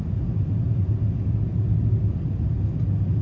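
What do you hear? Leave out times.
Airliner cabin noise on the way in to land: a steady, loud low rumble of the engines and airflow.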